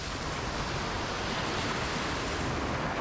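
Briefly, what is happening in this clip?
Small sea waves breaking and washing up a sandy shore.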